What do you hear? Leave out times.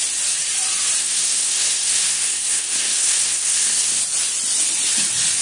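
Hand rubbing loose silver glitter across the surface of slime in a bowl.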